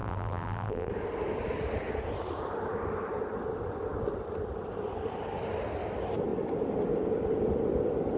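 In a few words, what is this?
skate wheels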